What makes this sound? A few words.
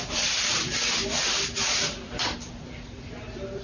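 paintbrush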